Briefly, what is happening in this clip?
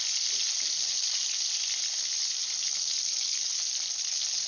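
Masala-coated fish pieces shallow-frying in hot oil in a kadai: a steady, loud, even sizzle of bubbling oil. The pieces are well along, already golden-brown and crisp.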